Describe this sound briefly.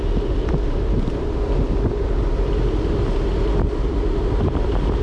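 Steady wind rushing and buffeting over the microphone of a camera riding on a bicycle rolling down a paved road, a loud, even rush with a deep rumble.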